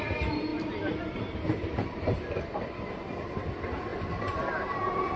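Electric multiple-unit local train coaches rolling past, wheels knocking and clacking over the rail joints with a steady rumble. A motor whine fades early on and comes back near the end.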